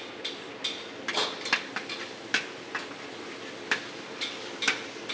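Ground garlic sizzling in hot oil in a large metal wok, the sizzle starting as the garlic goes in, with irregular clanks and scrapes of a metal spatula against the wok as it is stirred.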